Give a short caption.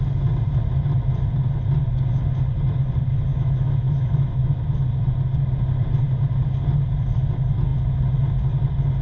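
A 4x4 cruising on a motorway: its engine and tyres make a steady low drone, heard from inside the vehicle.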